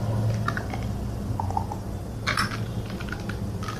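Computer keyboard typing: scattered, light key clicks, with one sharper click about two and a half seconds in, over a faint low hum.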